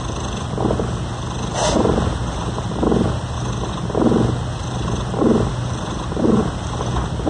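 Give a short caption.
Domestic cat purring faintly and steadily.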